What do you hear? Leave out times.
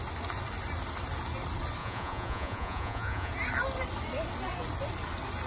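A water jet spraying from an artificial rock into a pool, a steady rushing and splashing of water, with faint distant voices of people chattering over it.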